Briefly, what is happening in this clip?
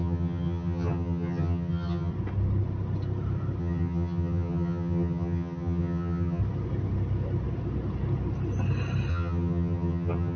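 Semi truck's diesel engine idling with a steady low rumble, heard from inside the cab.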